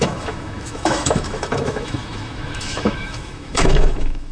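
A few light clicks and knocks, then a truck's cab door slammed shut with a loud thud near the end. After the slam the background noise drops.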